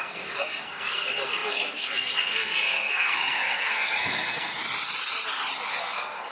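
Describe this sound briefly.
Kingtech turbine of a Pilot Kit Predator model jet making a low pass.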